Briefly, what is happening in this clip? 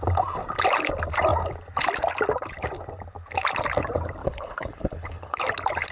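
Underwater sound picked up by a diver's camera: a low rumbling water noise against the housing.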